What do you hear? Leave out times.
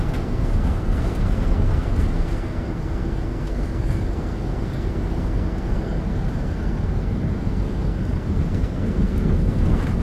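Interior of a moving city bus: a steady low rumble from the engine and the road, with a faint hum that changes pitch a few times.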